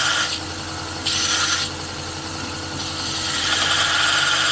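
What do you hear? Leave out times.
Electric grinder running steadily while steel is ground on it, the harsh grinding hiss dropping off and coming back several times as the workpiece is lifted away and pressed on again.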